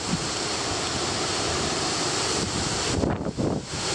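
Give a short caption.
Strong, gusty thunderstorm wind tossing tree leaves and buffeting the microphone.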